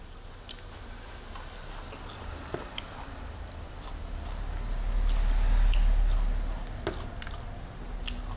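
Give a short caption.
Close-up chewing and crunching of shrimp and rice, with many small sharp clicks and mouth smacks.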